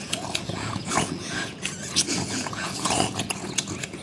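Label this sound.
pigs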